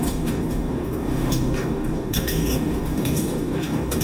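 Forks clinking and scraping lightly on dinner plates as two people eat, a few sharp clicks over a faint steady low hum.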